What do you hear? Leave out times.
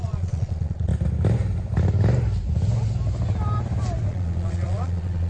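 ATV engines idling and running at low speed, a steady low drone, with people talking over it.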